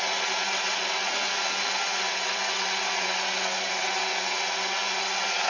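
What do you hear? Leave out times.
Firefighters' petrol-engined power saw running at full throttle and cutting into a storage-unit door, a steady high engine note under a loud grinding hiss.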